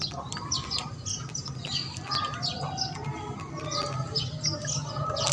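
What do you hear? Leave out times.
Small birds chirping: many short, high calls overlapping throughout.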